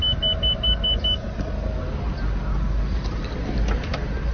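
2018 Suzuki Ertiga's engine idling low and steady, heard from inside the cabin. A dashboard warning chime beeps rapidly, about five short beeps a second, and stops about a second in. A sharp knock comes right at the end.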